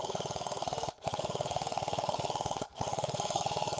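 Airsoft rifle firing on full auto in three long, rapid bursts, with short pauses a little over a second in and near three seconds in.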